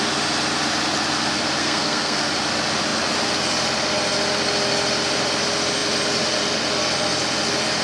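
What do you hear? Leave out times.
Hitachi Zaxis 350 LCH excavator's diesel engine running steadily under working load as the machine digs and pushes earth with its bucket. The engine note shifts in pitch a few times.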